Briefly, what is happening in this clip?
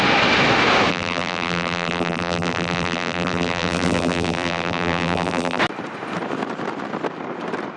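Boeing 747-400's four jet engines at takeoff power: a loud rushing noise with a high whine that slowly falls in pitch as the airliner climbs away.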